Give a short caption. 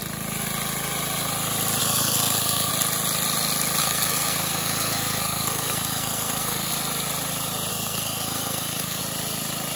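Cub Cadet WST 100 wheeled string trimmer's 140cc single-cylinder engine running steadily, with no revving or load.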